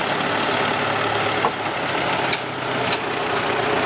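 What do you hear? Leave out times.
Road roller's engine running steadily.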